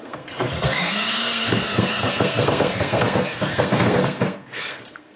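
Cordless drill spinning up and running steadily for about four seconds with a steady whine, then winding down, driving a mounting screw that fastens the oven frame to the cabinet.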